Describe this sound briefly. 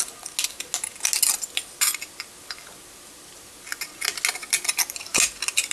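Small scissors of a Victorinox Swiss Army knife snipping thin tin-can sheet metal: a run of sharp, irregular metallic snips and clicks.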